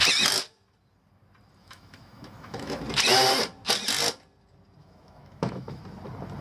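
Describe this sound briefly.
Cordless drill running in short bursts, driving screws into sheet metal.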